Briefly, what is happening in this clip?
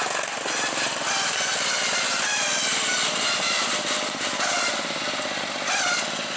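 Riding lawn tractor's small engine running loud and rough as it drives, its pitch falling and rising with the throttle.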